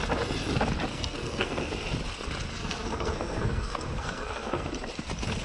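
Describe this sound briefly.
Wind buffeting the microphone, with a constant rattle and knocking of a bike rolling over a stony trail.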